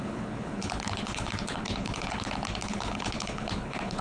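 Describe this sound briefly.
Mechanical keyboard with custom cast resin keycaps being typed on.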